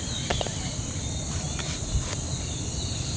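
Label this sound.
water splashing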